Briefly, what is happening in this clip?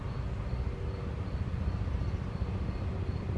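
Steady low engine rumble with several humming tones that shift in pitch.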